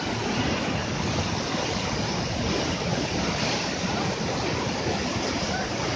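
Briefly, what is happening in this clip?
Mountain river rushing steadily over boulders and rapids, a continuous sound of white water.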